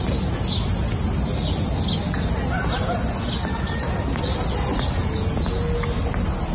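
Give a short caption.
Outdoor forest ambience.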